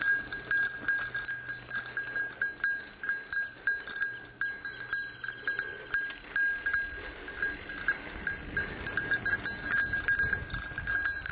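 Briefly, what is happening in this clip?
A bicycle bell ringing over and over in quick, uneven strikes, left sounding to warn other riders of an off-leash dog.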